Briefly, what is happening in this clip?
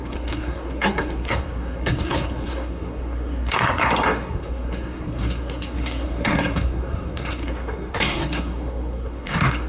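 Metal tongs clicking and scraping against a stainless steel stockpot as steamed blue crabs are lifted out.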